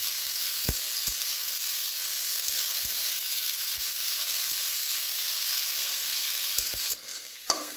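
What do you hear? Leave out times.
Sliced onions sizzling as they fry in hot mustard oil in a metal kadai, stirred with a metal spatula that clicks and scrapes against the pan now and then.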